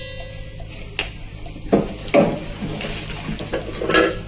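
Clock ticking about twice a second, with a few sharp knocks and clatters over it; the loudest comes about two seconds in.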